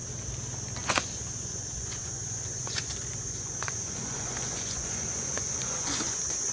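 Steady high-pitched drone of insects, a little louder near the end, over a low steady hum, with a few sharp clicks and knocks, the loudest about a second in.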